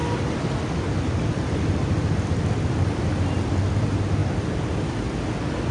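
Steady rush and rumble of white water pouring through a dam's sluices and churning past a concrete weir.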